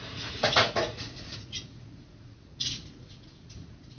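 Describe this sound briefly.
Dolls and doll clothes being handled.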